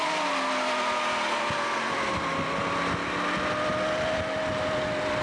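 Big-block V8s of a 1970 Buick GS 455 Stage 1 and a 1969 Camaro SS 454 at full throttle side by side in a roll race, heard from inside one of the cars over heavy wind and road noise. The engine note climbs in the first half-second, then holds steady at high revs.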